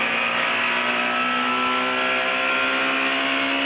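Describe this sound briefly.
Alfa Romeo 156 S2000 race car's four-cylinder engine heard from inside the cockpit, its pitch climbing steadily through each gear and dropping sharply at several upshifts.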